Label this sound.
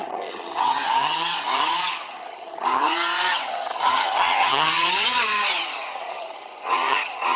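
RC car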